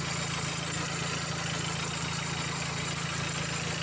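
Toyota Corolla 2E 1.3-litre carbureted four-cylinder engine idling steadily.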